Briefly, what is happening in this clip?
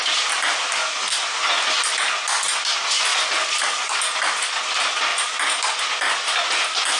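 Table tennis balls clicking in fast succession.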